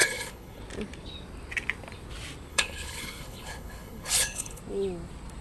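Metal spatula scraping and striking an aluminium wok, with three sharp ringing clinks and a few lighter clicks and scrapes between them.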